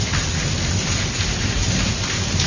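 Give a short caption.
Steady rain falling on hard surfaces.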